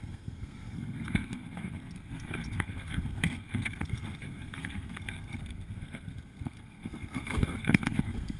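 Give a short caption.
Snow hissing and crunching under a rider sliding fast downhill, with wind buffeting the microphone. Scattered knocks run through it.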